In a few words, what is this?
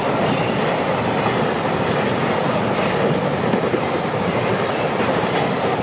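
freight train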